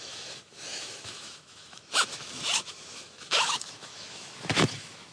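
A zip being pulled in about four quick strokes, with a dull thump on the last one near the end.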